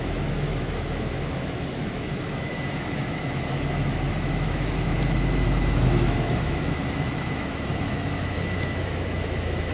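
UAZ Patriot on the move, heard from inside the cabin: steady engine and road rumble, with the engine note settling lower about two-thirds of the way through.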